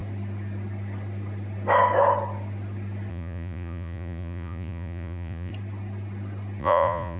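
Short bark-like calls from an animal: a double call about one and a half seconds in and a single one near the end, over a steady low hum.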